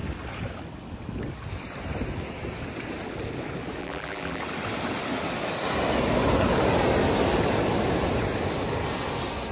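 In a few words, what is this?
ocean waves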